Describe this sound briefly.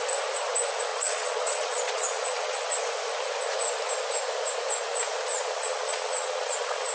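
Golden-rumped flowerpecker calling: rapid series of very high, thin "tzee" notes, each sliding slightly down in pitch.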